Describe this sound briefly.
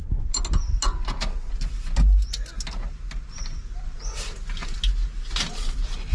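Wrench and metal hardware clinking and tapping irregularly while a battery terminal bolt is being fastened, over a steady low rumble.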